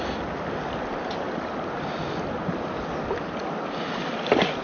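Steady rush of river water moving around a drifting boat, with one brief sharp sound about four seconds in.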